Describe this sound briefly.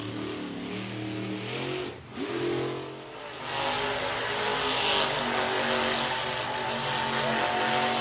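Monster truck engine revving hard again and again, its pitch rising and falling with short dips as the truck spins donuts.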